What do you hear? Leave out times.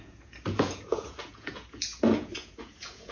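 Eating at a table: chopsticks and spoons clicking against plastic and ceramic bowls and a stew pan, with chewing and mouth noises, in scattered faint bursts.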